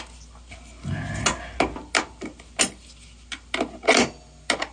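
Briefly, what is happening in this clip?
Scattered metal clicks, scrapes and knocks of a Juiced HyperScrambler 2 passenger foot-peg bolt being screwed in by hand and the parts being handled.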